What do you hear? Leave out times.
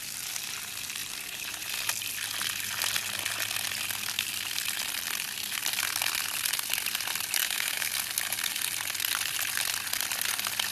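Water from a garden hose pouring in a steady stream and splattering onto grass.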